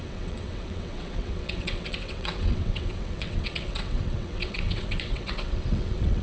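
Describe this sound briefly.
Typing on a computer keyboard.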